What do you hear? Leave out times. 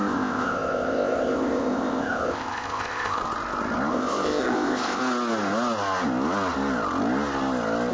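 Dirt bike engine revving up and down under throttle, its pitch rising and falling in long swells.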